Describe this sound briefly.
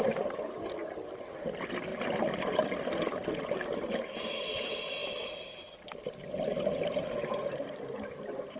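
Scuba diver breathing through a regulator underwater: three short hissing inhales, with long bubbling, gurgling exhales between them.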